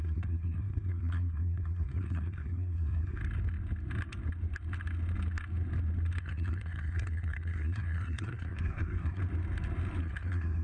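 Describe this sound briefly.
Wind rush and road rumble picked up by a seat-post-mounted GoPro Hero 2 on a moving road bicycle, a heavy steady low rumble.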